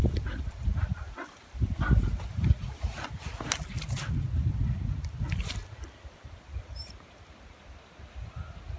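A dog breathing and panting close to the microphone, over irregular low rumbling and a few sharp clicks. It grows quieter about six seconds in.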